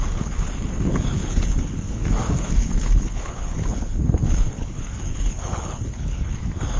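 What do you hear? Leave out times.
Mountain bike descending a dry dirt trail at speed: wind buffeting the camera microphone over the rattle of tyres on dirt and stones, with several louder knocks as the bike hits bumps.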